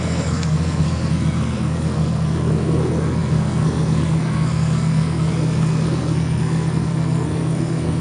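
Ford 3.3 L three-cylinder diesel of a Ford/New Holland 3930 tractor running steadily while it pulls a rotary cutter (bush hog) through a grass field.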